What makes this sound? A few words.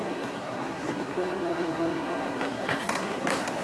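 metal clinks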